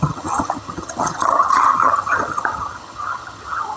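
A dog chewing and crunching a treat: a string of small, quick clicks, loudest a little under two seconds in, and dying away near the end.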